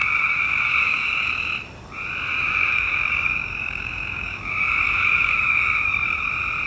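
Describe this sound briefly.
A dense chorus of frogs calling, a steady high-pitched din in two pitch bands, broken by short lulls a few times.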